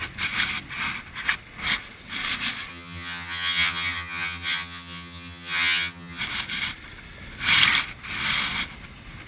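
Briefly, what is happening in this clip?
Wooden GP14 sailing dinghy beating through choppy water: irregular splashes and slaps of waves and spray against the hull over a steady rush of water and wind.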